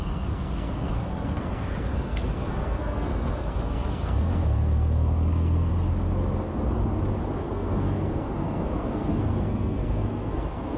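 Wind rumbling on the microphone of a moving bicycle, mixed with the engines of cars and a van driving close by in street traffic. The low rumble swells for a couple of seconds about halfway through, and there is one short click early on.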